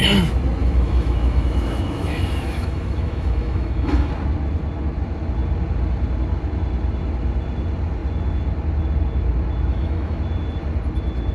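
Heavy engines running during ferry cargo handling, a steady low rumble. A short falling squeal comes right at the start, and brief clatters come about two and three and a half seconds in.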